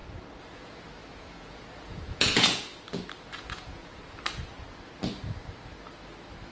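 Plastic case of a small handheld Bluetooth keyboard clicking and snapping as it is pried at and handled, with a loud crackling burst about two and a half seconds in and a few single sharp clicks after it.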